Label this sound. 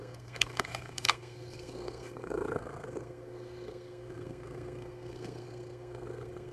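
cat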